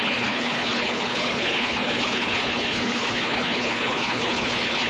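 Steady hiss of air-stone bubbling and water running in aquarium tanks, with a steady low hum underneath.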